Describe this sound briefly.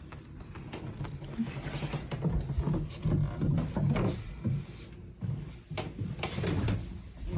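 Irregular soft thumps and knocks of slow footsteps going down a wooden staircase.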